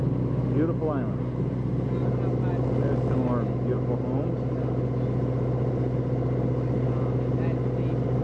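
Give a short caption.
Motorboat engine running steadily under way at cruising speed, a constant even hum.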